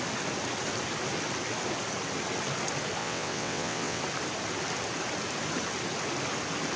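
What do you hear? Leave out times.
Shallow stream rushing over rocks: a steady rush of water.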